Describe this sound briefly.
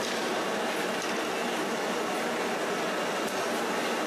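CDH-210F-2 handkerchief tissue machine line running with a steady, loud mechanical din.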